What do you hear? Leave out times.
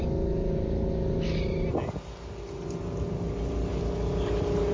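Four-wheel-drive vehicle's engine running steadily under load while wading through a deep river, with river water rushing and splashing around the vehicle.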